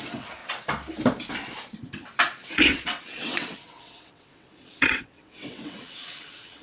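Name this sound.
rustling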